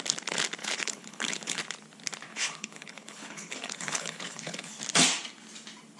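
Plastic packaging crinkling and rustling as it is handled and opened, in a dense run of irregular crackles, with one louder burst about five seconds in.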